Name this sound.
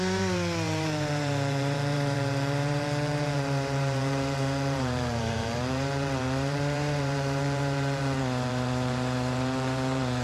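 chainsaw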